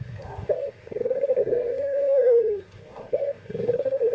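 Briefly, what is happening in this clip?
Male ringneck dove (local puter) cooing in breeding condition, calling to a female.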